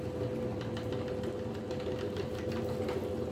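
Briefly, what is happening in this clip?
Knife cutting bitter melon on a glass plate: a string of separate knocks and scrapes against the glass.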